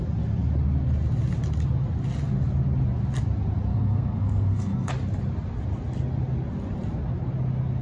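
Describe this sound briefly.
A steady low motor hum, with a few sharp knocks.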